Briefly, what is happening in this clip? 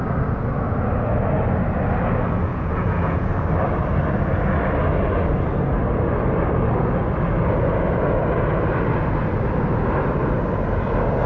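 A low-flying airplane passing overhead.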